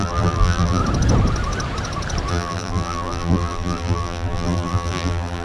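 Wind buffeting the microphone and small waves washing against jetty rocks, with a thin wavering tone that runs throughout.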